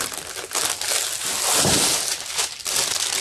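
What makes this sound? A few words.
plastic wrapping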